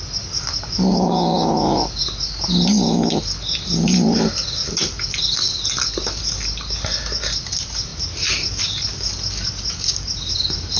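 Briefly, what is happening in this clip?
A cat growling at a mouse it has cornered.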